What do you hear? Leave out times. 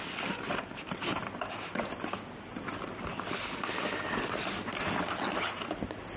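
Handling of cardboard packaging.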